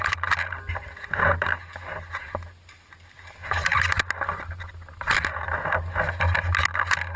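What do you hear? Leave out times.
Handling noise on a camera mounted on a paintball marker: stretches of low rumbling with rapid rattling clicks and knocks as the marker is shifted about, broken by a few short quieter gaps.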